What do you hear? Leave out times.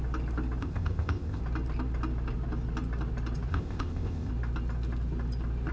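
Skid steer loader's diesel engine running steadily, heard from inside the cab, with a constant fast clatter over a deep drone.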